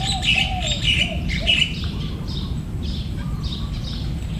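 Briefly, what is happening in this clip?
Birds chirping in clusters.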